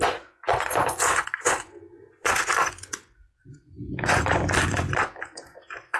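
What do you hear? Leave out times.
Loose metal and glass costume earrings clinking and clattering against each other as they are sorted through by hand, in irregular clusters of light clicks with short pauses between.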